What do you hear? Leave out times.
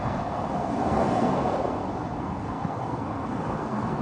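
Steady road noise of cars and lorries passing at speed on a dual carriageway below, mostly tyre roar with a low engine drone.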